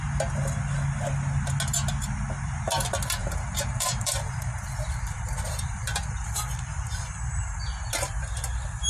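Hot water poured from a stainless steel pan into a glass mug, with a few sharp clinks about two and a half to three and a half seconds in, over a steady low outdoor rumble.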